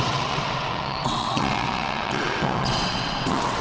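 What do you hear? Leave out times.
Racquetball doubles rally in an enclosed court. The ball is bounced for the serve.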